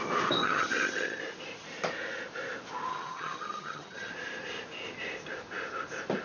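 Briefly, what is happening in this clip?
A person breathing close to the microphone, faint, with thin whistle-like tones in the breath, and a few light clicks and taps.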